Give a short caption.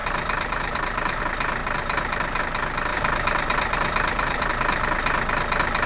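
An engine running steadily.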